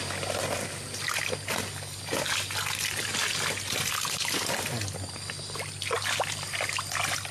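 Shallow muddy water sloshing and splashing as a hand-held mesh scoop net is pushed through the mud and lifted, water trickling back out of the net, in a series of irregular splashes.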